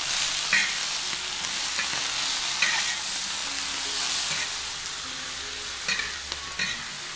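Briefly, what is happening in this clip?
Food stir-frying in a hot pan: a steady sizzle with a spatula scraping and clacking against the pan in repeated sharp strikes.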